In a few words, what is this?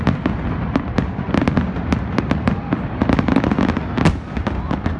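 fireworks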